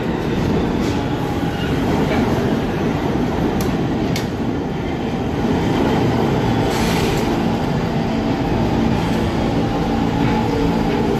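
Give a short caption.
R46 New York City subway train pulling into the station and slowing to a stop: a steady rumble of wheels on rail with a few sharp clanks, and whines that fall in pitch as it slows.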